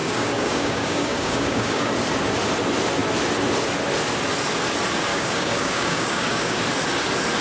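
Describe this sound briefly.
Large four-colour offset printing press running: a loud, steady, even mechanical noise.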